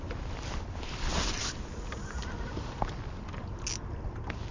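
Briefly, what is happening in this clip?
Wind on the microphone and choppy water lapping around a small fishing boat, with scattered light clicks.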